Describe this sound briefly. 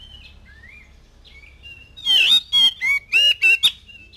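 Male oriental magpie-robin (kacer) singing.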